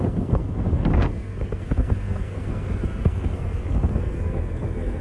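Loud, steady low rumble of wind or vehicle noise buffeting a phone microphone, with scattered knocks and clicks over it.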